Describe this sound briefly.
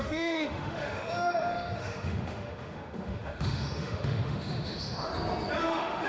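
Basketball game in a gymnasium: a ball bouncing on the hardwood court amid shouting from players and spectators, echoing in the large hall.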